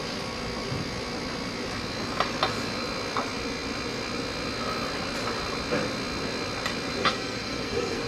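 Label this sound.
copper pipe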